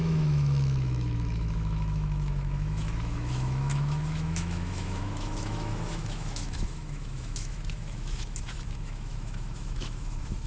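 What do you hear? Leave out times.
Old Paykan sedan's engine pulling away, its pitch rising and dropping repeatedly as it revs up through the gears.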